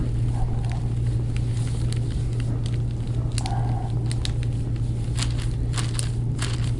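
Deep-tissue massage on a patient's back: scattered sharp clicks and crinkly rubbing sounds, thickest near the end, over a steady low hum.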